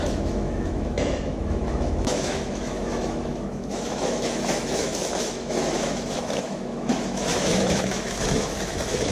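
Clear plastic wrapping crinkling and rustling as it is pulled off a wire oven rack, over a steady low hum.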